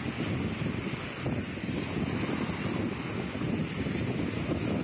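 Small waves breaking and washing up a sandy beach, with wind buffeting the microphone in a steady, uneven rumble.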